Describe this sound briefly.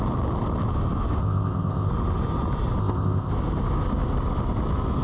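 Yamaha MT-09's three-cylinder CP3 engine with an Akrapovič exhaust, accelerating hard through the gears: the pitch climbs and drops sharply at each upshift several times.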